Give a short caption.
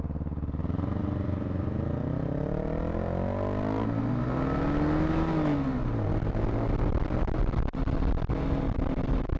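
Honda CBR125R's single-cylinder four-stroke engine under way.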